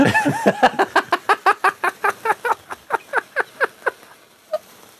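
A man laughing hard: a long run of quick pitched 'ha' pulses, about five a second, that fades away after about four seconds.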